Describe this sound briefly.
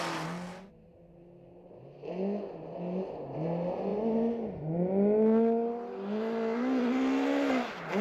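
A rally car's engine revving hard, its pitch climbing and dropping again and again as the driver shifts and lifts through the stage.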